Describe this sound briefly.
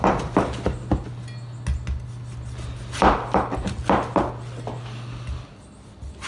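Large kitchen knife slicing down through watermelon rind and knocking on the cutting board: a dozen or so sharp chops, irregularly spaced, some in quick clusters of two or three.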